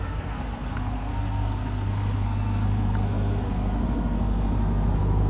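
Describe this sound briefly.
A vehicle engine idling with a steady low hum.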